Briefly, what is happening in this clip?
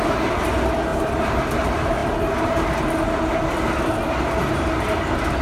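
Vintage IRT subway train running through a tunnel: a steady rumble of wheels on track with a hum from the motors underneath.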